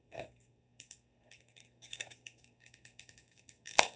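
Small plastic makeup packaging being handled and opened: scattered light clicks and rustles, with one sharp snap about four seconds in.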